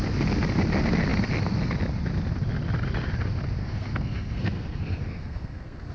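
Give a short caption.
Wind buffeting a GoPro's microphone during a run down a groomed snow slope, mixed with the steady scrape and hiss of edges sliding on the snow.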